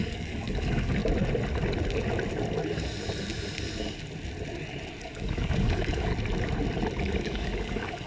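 Scuba regulator breathing heard underwater: a hissing inhale about two and a half seconds in and again near the end, with the rumble and gurgle of exhaled bubbles in between.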